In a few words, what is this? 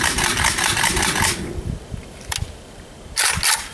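rifle action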